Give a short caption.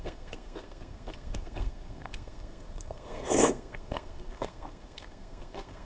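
Close-miked eating: wet chewing and biting of boneless chicken feet and glass noodles in spicy broth, a steady stream of small irregular clicks and smacks.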